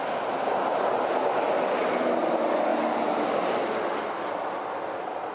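A distant vehicle passing: a steady rushing noise that swells about half a second in and slowly fades away towards the end.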